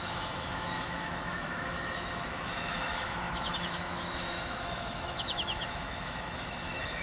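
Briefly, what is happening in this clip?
Songbirds chirping in short rapid trills and a whistled note over steady outdoor background noise.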